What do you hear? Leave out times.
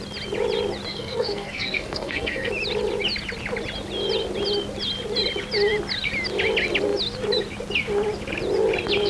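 Bird ambience: rapid, repeated chirping of small birds over a low, repeating cooing like doves, with a steady low hum beneath.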